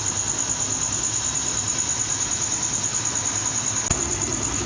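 Steady low hum and hiss of a lidded frying pan of beef curry cooking on the stove, with a single sharp click about four seconds in.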